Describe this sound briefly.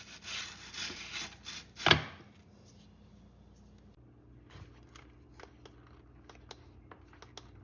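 Plastic parts of a Hoover ONEPWR cordless upright vacuum being handled.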